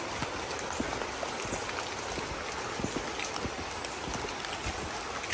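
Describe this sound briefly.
Light rain dripping and scattered footsteps on a wet trail and wooden footbridge.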